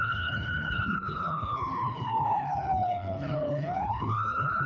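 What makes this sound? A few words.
siren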